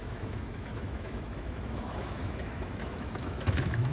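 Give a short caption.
Steady low rumble of an Underground station heard from a moving escalator.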